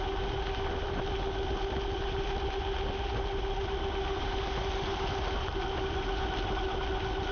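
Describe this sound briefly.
Ariel Rider Grizzly e-bike's hub motors whining at a steady pitch while cruising at about 33 mph, over a constant low rumble of wind and tyres on the wet road.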